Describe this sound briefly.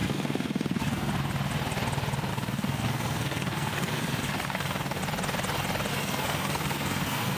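AH-64 Apache attack helicopter's rotor and twin turboshaft engines running with a steady drone. The sound shifts abruptly a few times.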